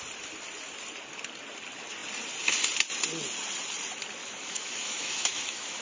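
Shallow river water running over stones, a steady rushing hiss, with a few sharp knocks and light splashes as people wade and work in the water.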